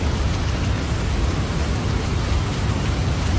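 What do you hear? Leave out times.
Heavy rain pouring steadily.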